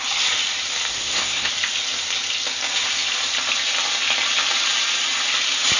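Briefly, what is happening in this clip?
Katla fish steaks coated in salt and turmeric frying in hot mustard oil in a kadai.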